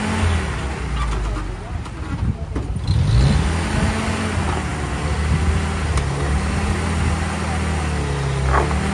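Engine of a vintage 4x4 running at low revs, its speed rising and falling several times, with a clear rev-up about two and a half seconds in.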